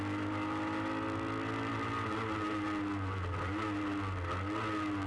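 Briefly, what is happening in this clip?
Peugeot 306 S16 rally car's four-cylinder 16-valve engine heard loud from inside the cabin at full stage pace. The revs climb and drop over and over as it accelerates, shifts and brakes for corners.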